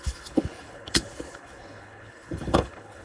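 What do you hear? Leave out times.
Scattered small clicks and taps of a Raspberry Pi 5 board and its black plastic case being handled and fitted together.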